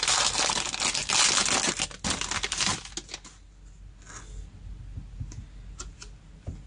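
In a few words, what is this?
card pack wrapper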